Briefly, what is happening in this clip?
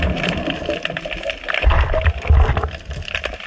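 Underwater sound picked up by a camera in a waterproof housing: water gurgling and bubbling.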